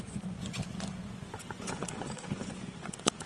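Dry sticks crackling and clicking as they are pushed into a small fire in a dug fire hole, with one sharp snap a little past two and a half seconds in, over a steady low rumble.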